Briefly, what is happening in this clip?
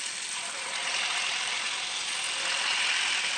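Unniyappam batter deep-frying in hot coconut oil in an unniyappam pan: a steady sizzling crackle that grows louder and eases off several times as more batter fills the cavities.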